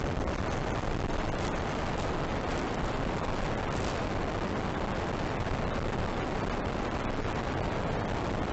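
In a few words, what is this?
model airplane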